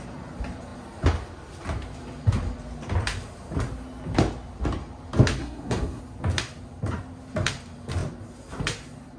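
Footsteps climbing a wooden staircase, about fifteen steady knocks at roughly two a second, with a steady low hum underneath.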